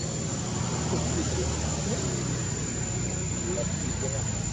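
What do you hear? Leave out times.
Outdoor background: a steady high-pitched insect trill over a low rumble, with faint distant voices.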